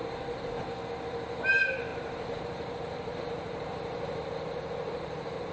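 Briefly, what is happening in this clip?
JR Hokkaido KiHa 40 diesel railcar running, heard from inside the car: a steady diesel engine drone with wheel and rail noise at an even speed.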